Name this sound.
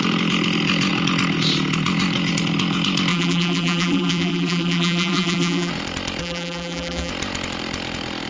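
chainsaw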